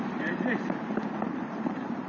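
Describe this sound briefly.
Outdoor football kickabout: a few sharp thuds of the ball being kicked over a steady rushing background noise.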